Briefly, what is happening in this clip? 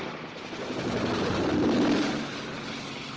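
Small bubble-canopy helicopter flying low, its engine and rotor running steadily.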